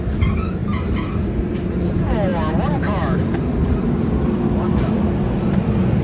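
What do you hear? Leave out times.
Passenger coaches rolling slowly past on the rails, wheels rumbling and squealing against the track.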